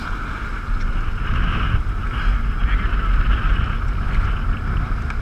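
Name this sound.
jet ski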